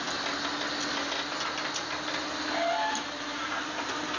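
Diesel engines of a backhoe loader and a loaded dump truck running together with a steady hum while the backhoe's bucket pushes the truck out of the mud and the truck pulls away.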